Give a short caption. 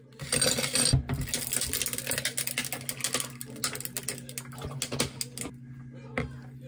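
Water poured from a plastic bottle over a glass packed with ice cubes.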